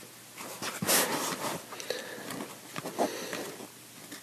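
Foil trading-card pack wrapper rustling as a stack of cards is slid out of it, with a louder rustle about a second in and a few light taps of the cards later.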